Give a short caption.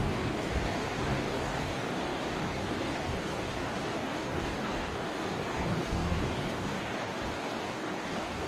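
Heavy rain falling steadily on river water and on the tarpaulin and plastic covers of moored boats.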